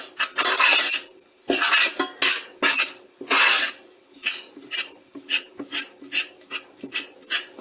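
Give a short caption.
Metal spoon stirring butter and flour into a paste in a stainless steel pot, scraping and clinking against the pot's sides and bottom in irregular taps.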